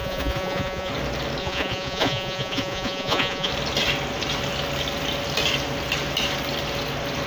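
Sliced onions and garlic sizzling in hot oil in a metal wok, stirred with a metal spoon that clinks and scrapes against the pan now and then. A faint steady hum runs underneath.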